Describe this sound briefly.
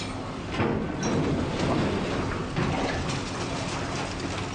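Demolition excavator with a hydraulic shear breaking and shifting concrete and brick rubble: repeated cracking, crunching and clattering of debris.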